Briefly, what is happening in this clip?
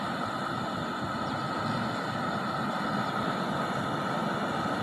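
Self-propelled corn harvester running as it cuts through standing maize.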